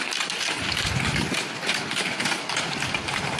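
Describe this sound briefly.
A group of roller skiers skating on asphalt: many pole tips clicking sharply and irregularly on the road over the steady hiss of the roller-ski wheels.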